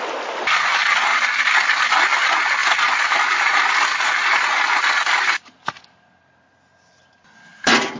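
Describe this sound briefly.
Shallow mountain creek running over rocks, a steady rush of water.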